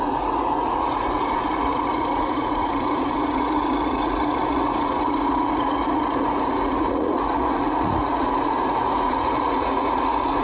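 A steady mechanical hum with two held tones and a low rumble beneath, unchanging throughout.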